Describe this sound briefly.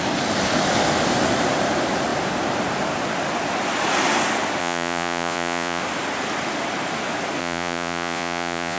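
Small waves washing onto a sandy shore: a steady rush of surf that swells and eases several times.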